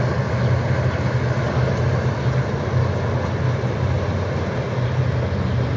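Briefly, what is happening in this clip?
Steady low drone of a Viking river cruise ship's engines as the ship passes close by, even throughout.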